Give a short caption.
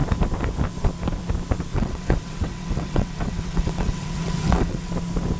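A tow boat's engine running steadily at towing speed, with water rushing in the wake and wind buffeting the microphone.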